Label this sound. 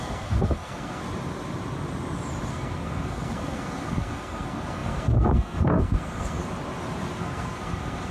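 surf and wind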